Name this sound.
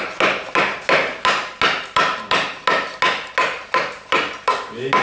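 chisel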